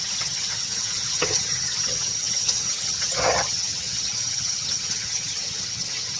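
Paneer cubes shallow-frying in hot oil in a pan, a steady sizzle, with a few light clicks of a spoon turning them.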